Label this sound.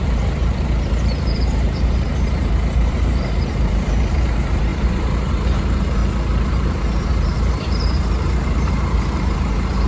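car engine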